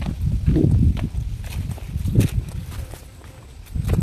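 Footsteps on a stone-slab path through dry grass: irregular steps with sharp clicks over a low rumble, easing off shortly before the end.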